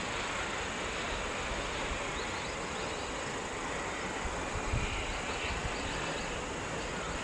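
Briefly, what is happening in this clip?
Steady outdoor background hiss with faint high chirps.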